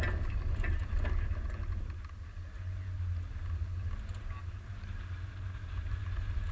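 Land Rover Discovery 2 driving along a rough dirt trail: a steady low rumble of engine and tyres, heard from a camera on the hood, with a few light knocks near the start.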